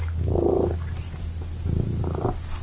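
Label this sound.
cat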